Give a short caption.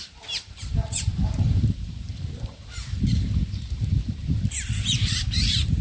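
A flock of small seed-eating birds at a feeder.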